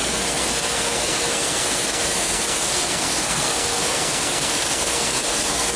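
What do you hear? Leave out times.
Rice polishing machines running.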